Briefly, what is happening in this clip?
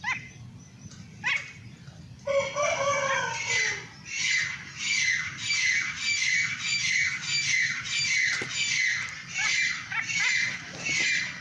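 Grey francolin calling.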